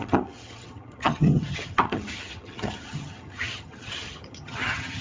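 Broom sweeping a terrazzo floor: repeated bristle strokes scraping across the stone chips. A few knocks, the heaviest about one and a half seconds in.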